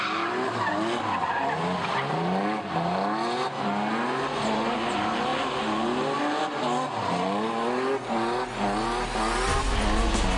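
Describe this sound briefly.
BMW E30 drift car's engine revving up and down again and again as it slides, with tyres squealing on the asphalt.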